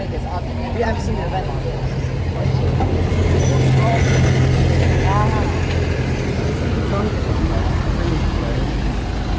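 Red London bus driving past close by, its engine a steady low rumble that swells about two and a half seconds in and then settles, over street traffic noise. Faint voices of passers-by can be heard under it.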